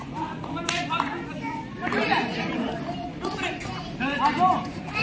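Young players' voices shouting and calling out in short bursts during a kabaddi raid, over a steady low crowd din.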